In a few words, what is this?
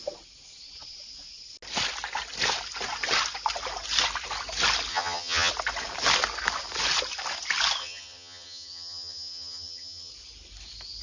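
water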